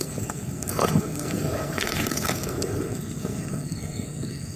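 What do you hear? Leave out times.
Wet mud and muddy water being worked by hand in a flooded eel hole.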